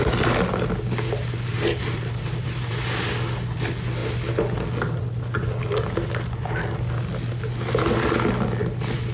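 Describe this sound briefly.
Soap-loaded kitchen sponge squeezed and scrubbed by hand in a sink full of suds.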